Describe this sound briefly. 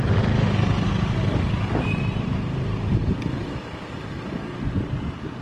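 Small motor scooters running as they ride past close by over the level crossing.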